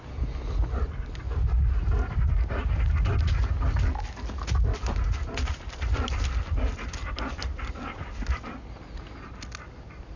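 A dog panting close to the microphone, with scattered clicks and scuffs mixed in.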